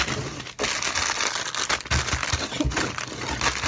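Hands shuffling and mixing up items across a covered tabletop, making a steady crinkling and rustling.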